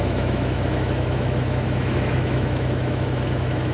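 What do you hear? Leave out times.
Steady engine hum and road noise heard from inside a moving vehicle cruising at speed.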